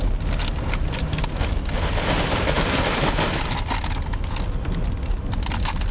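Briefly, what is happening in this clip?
Car interior noise while driving on a wet, snowy highway.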